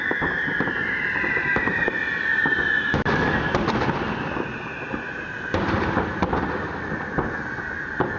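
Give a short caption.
Fireworks display: continuous crackling with many shrill whistling fireworks whose pitch falls.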